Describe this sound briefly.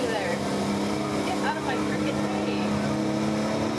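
Mud bog truck engine running hard at high revs as the truck drives through a mud pit, its pitch rising and falling with the throttle.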